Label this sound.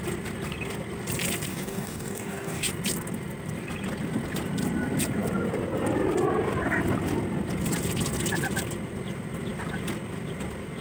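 birds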